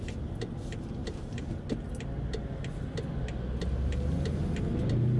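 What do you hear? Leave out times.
Car engine and road noise while driving, heard from inside the car.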